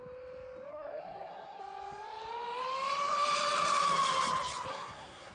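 High-speed RC racing catamaran (Exocet 150) running on a 12S electric drive, an SSS 56104 880KV brushless motor turning a surface propeller: a pitched whine that climbs in pitch as the boat speeds up and comes closer. It is loudest, with a hiss of spray, as it passes close about three and a half seconds in, then drops in pitch and fades as it moves away.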